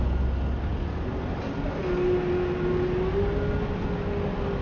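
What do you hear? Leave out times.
Street traffic and motor vehicle engines passing, over a continuous low rumble. A pitched engine or machine tone rises and falls several times and holds steady for stretches.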